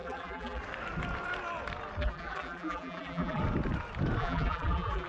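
Players and spectators shouting and cheering to celebrate a goal, several voices calling at once, with low rumbles of wind and handling on the microphone about three and a half and four and a half seconds in.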